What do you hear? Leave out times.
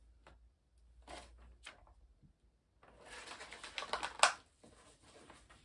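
Paper wrapping and a clear plastic cover crinkling and rustling as a box of Japanese sweets is unwrapped and opened by hand.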